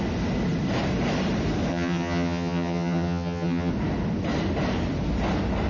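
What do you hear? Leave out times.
R68 subway train cars rolling past a station platform as the train pulls out, a steady heavy rumble.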